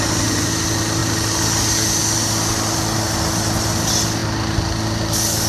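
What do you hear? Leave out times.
Paint spray gun hissing as it coats the side of a school bus, over the steady hum of a running motor.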